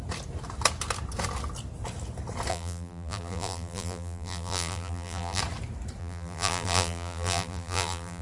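Irregular small clicks and taps of hard plastic and metal parts being handled while a fitting and plug are worked into a plastic weatherproof electrical box, over a steady low rumble.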